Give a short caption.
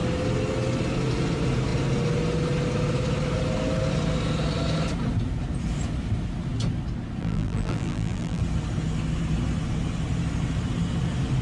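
1957 Chevrolet Task Force 3800 truck under way.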